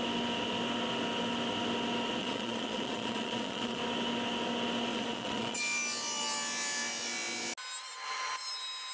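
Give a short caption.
Table saw running, its blade cutting into the bottom ends of turned wooden chair legs in repeated passes, with spells of the blade spinning free between cuts. The passes widen a slot in each leg to the rocker's thickness.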